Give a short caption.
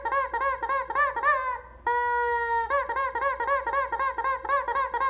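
Rubber screaming-chicken toy squeezed over and over, letting out loud honking squawks.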